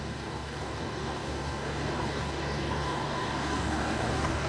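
Mahindra Oja 2127 compact tractor's three-cylinder diesel engine running steadily while working a rotavator, gradually growing louder.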